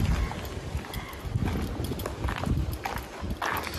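Footsteps on bare dirt and gravel: a run of soft, irregular steps.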